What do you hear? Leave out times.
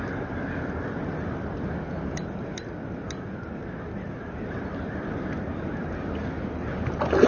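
Steady rush of flowing river water, with a few sharp clicks.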